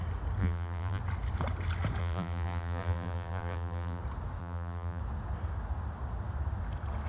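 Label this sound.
dog splashing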